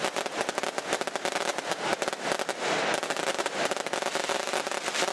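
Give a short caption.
Daylight fireworks bursting overhead: a dense, unbroken rattle of sharp cracks and bangs that keeps going without a pause.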